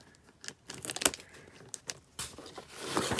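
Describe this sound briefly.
A corrugated cardboard shipping box being opened by hand: the packing tape along its seam is torn open, with cardboard rustling, scraping and a few sharp clicks.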